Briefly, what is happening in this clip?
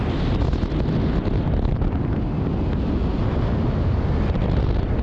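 Wind buffeting the microphone during paraglider flight: a loud, steady rush of airflow with no pauses, swelling a little a few times.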